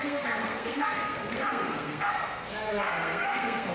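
Dogs barking and yipping, with people's voices going on throughout.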